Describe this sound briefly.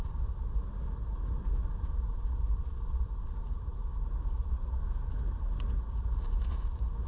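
Riding an iScooter E9D electric scooter: wind rumbles on the microphone over a steady whine and tyre noise.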